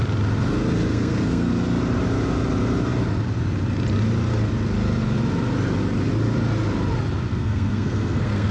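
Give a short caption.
Quad bike (ATV) engine being ridden hard off-road, its note rising and falling again and again as the throttle is opened and closed.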